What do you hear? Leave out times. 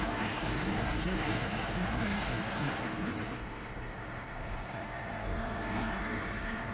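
Public toilet flushing.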